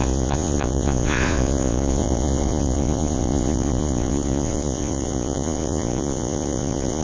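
Electrolux LT12F top-loading washer spinning its basket in one of the repeated spin ramps of the rinse drain: a steady motor hum with a rapidly pulsing high whine. It eases off slightly in the second half as the basket slows.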